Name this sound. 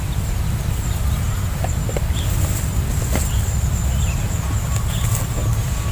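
bird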